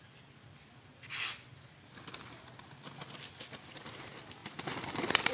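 Domestic pigeons' wings flapping and clapping as they fly in and land, a quick flurry of sharp flaps near the end; before that only a faint steady background with one short rush of noise.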